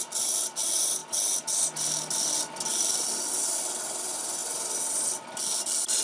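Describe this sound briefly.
A heavy turning tool scraping shavings off a large root-wood blank spinning on a big wood lathe: a harsh, steady hiss broken by many brief gaps.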